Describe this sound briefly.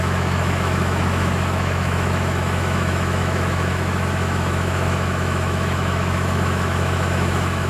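Tractor engine idling steadily, with a constant low drone and no change in speed.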